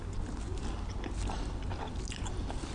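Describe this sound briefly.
A person biting into and chewing a piece of toasted bread topped with caviar, with faint crunches and small crackles at irregular intervals.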